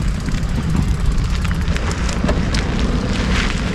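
Bicycle riding on a concrete road: a steady rumble of tyre and wind noise, with scattered light clicks and rattles.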